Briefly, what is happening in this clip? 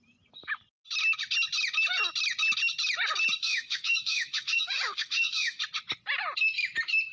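Grey francolin calling: a few short, scattered calls.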